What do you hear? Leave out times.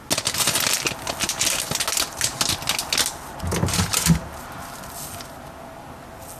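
Crinkling and rustling of a small packet's paper wrapper as it is torn open and crumpled in the fingers: a few light clicks.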